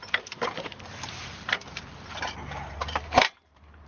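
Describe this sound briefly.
Metal clinks and knocks from hand tools and loose parts being handled under a car during transmission removal, scattered and irregular.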